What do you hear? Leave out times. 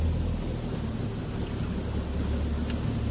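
Fishing boat's outboard motor running under way, a steady low rumble.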